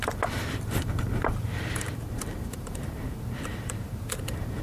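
A few faint, scattered metal clicks as snap ring pliers are worked into a greasy CV joint to spread the snap ring on the half shaft.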